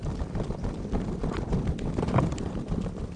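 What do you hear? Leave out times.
Footsteps of a person walking over dry grass and tilled dirt, a steady run of crunching steps, with some wind buffeting the microphone.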